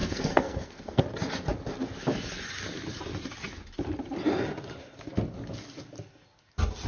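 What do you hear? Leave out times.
Clear plastic air-pillow packing being pulled out of a cardboard box, crinkling and rustling in irregular handfuls.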